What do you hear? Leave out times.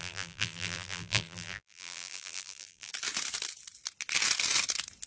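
Hands squeezing and pressing slime in plastic tubs, including foam-bead slime: runs of crackling, crunching and sticky clicks and pops.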